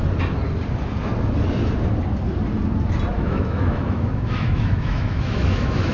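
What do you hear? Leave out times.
Double-stack intermodal freight cars rolling past at speed: a steady low rumble with irregular sharp clacks of wheels over the rail joints.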